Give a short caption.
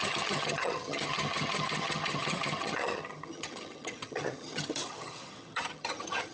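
Domestic sewing machine stitching a row of long basting stitches for gathering.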